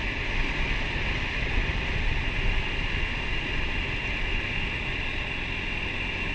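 Steady wind rush and road noise on a motorcycle helmet camera's microphone while riding at speed, with a heavy low rumble throughout.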